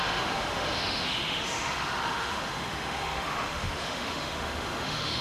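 A bird calling: a quick phrase of short high notes, given twice about four seconds apart, over a steady low rumble.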